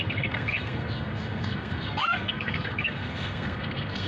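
Small birds chirping over and over, with one louder rising call about halfway through, over a low steady rumble.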